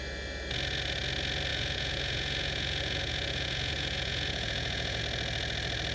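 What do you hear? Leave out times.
NEC D3724 single-platter hard drive running hdmotion: the spindle whines steadily while the heads seek back and forth in a rapid, shifting pattern of rough chattering.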